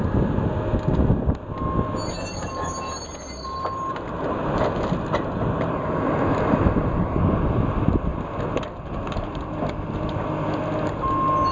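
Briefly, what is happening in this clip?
Tracked forestry processor working close up: its diesel engine running hard with hydraulics, and frequent knocks and cracks as the processor head grips and handles logs and branches.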